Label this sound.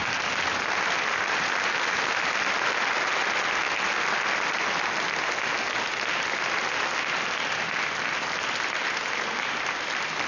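applause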